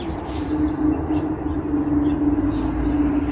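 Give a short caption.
Backyard songbirds chirping and trilling in a busy chorus, many short rapid trills repeating throughout, over a low steady background rumble.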